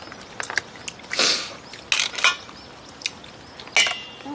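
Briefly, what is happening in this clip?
Table sounds of a seafood hotpot meal: scattered clicks and knocks of crab and shellfish shells and utensils against a metal pot.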